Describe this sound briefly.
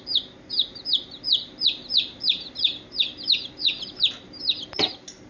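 A brood of six day-old Austra White chicks peeping continuously.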